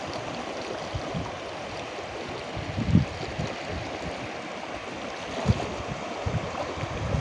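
Floodwater flowing across a submerged road and spilling over its edge: a steady rushing of water, with a few low bumps, the loudest about three seconds in.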